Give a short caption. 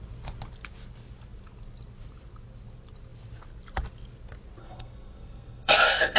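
Laptop keyboard and touchpad clicks, scattered and faint, while text is copied and pasted.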